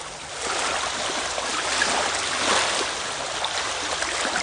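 Steady wash of moving water, small waves lapping.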